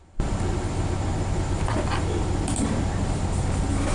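Two sharp clicks from computer handling, about two and about two and three-quarter seconds in, over steady low room noise with a faint hum. A loud click at the very start marks the screen recording beginning.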